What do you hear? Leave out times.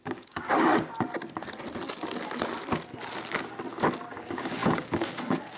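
Plastic shrink wrap being sliced and torn off a cardboard box, crinkling and crackling in quick irregular bursts, with talk in the background.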